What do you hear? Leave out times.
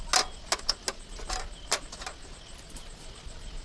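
Small metal items clinking and knocking as they are handled, in irregular clicks with stretches of rustling between.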